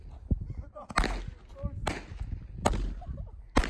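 Small fireworks going off in a series of sharp cracks, four of them at uneven gaps of about a second, with faint shouting in between.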